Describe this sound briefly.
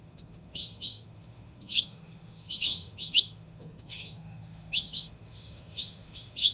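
Saffron finch singing.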